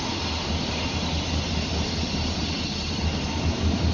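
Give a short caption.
EMD SD40-2 diesel-electric locomotives passing close by, their turbocharged 16-cylinder two-stroke engines running with a steady drone.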